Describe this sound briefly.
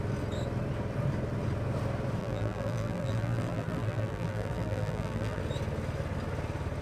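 Small engine of a Turnpike Cruisers miniature ride car running steadily as it is driven, with a whine whose pitch shifts a few times as the car speeds up and slows.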